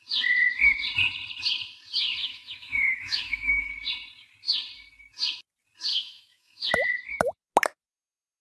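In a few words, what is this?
outro soundtrack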